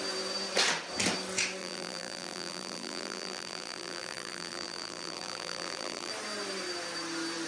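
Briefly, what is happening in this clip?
Upright vacuum cleaner running steadily on carpet, its motor hum wavering slightly in pitch as it is pushed back and forth.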